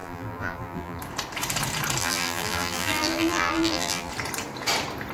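White domestic ducks splashing and dabbling in a plastic tub of water. The splashing and sloshing starts about one and a half seconds in, with one sharper splash near the end.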